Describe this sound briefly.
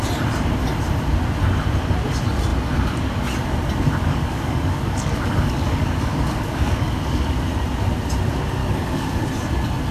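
Tama Monorail train running at speed, heard from inside the car: the steady low rumble of its rubber-tyred running gear on the guideway beam.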